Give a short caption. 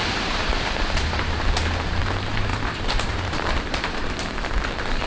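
Steady rain falling on a wet city street.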